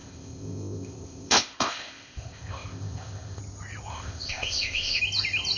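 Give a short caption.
A compound bow is shot.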